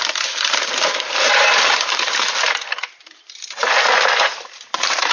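Dry petit-beurre biscuits pouring from their packet into a clear plastic canister, clattering against the plastic and each other, loudest in the middle of the pour. After a half-second pause about two and a half seconds in, two shorter bursts of clatter follow as the biscuits are settled in the canister.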